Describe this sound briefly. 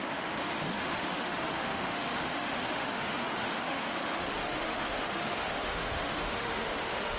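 A small waterfall pouring over a rock ledge into a river pool: a steady, even rush of falling water.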